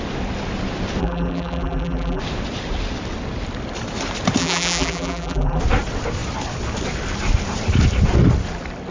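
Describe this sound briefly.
Gray wolves calling.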